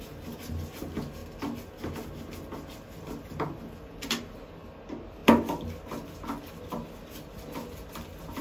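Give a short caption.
Scattered small clicks, taps and scrapes of a screwdriver and the valve's plastic and metal parts being fitted back into a Kohler 8304 thermostatic shower valve body by gloved hands.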